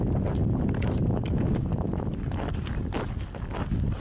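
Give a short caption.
Strong wind buffeting the microphone with a continuous low rumble, over a run of footsteps crunching on frozen snow.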